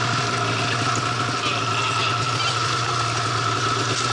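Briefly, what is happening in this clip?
Arctic Cat snowmobile engine running steadily, with an even drone and a constant thin high whine, as the sled rides down through deep powder.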